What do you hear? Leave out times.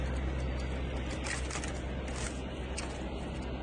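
A caged bird flapping and throwing itself against the bars of a bamboo birdcage, trying to get out.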